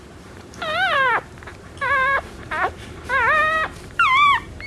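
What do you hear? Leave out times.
Two-day-old West Highland White Terrier puppies whimpering.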